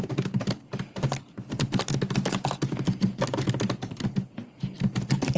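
Typing on a computer keyboard: a rapid, irregular run of key clicks as a line of code is entered.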